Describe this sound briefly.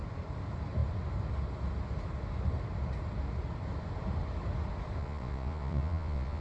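Steady low rumble of a Greyhound intercity coach at highway speed, heard from inside the passenger cabin: engine drone mixed with tyre and road noise.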